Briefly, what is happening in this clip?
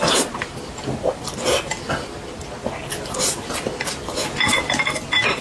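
Chopsticks clicking and scraping against glass bowls as food is scooped from the bowl into the mouth.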